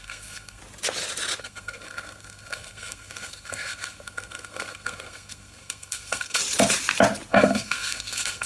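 Small scissors snipping slowly through folded sheet of coloured paper, cutting out a heart shape. About five and a half seconds in, this gives way to louder rustling and crinkling of the paper, with several sharp clacks.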